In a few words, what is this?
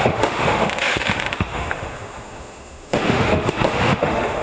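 firework barrage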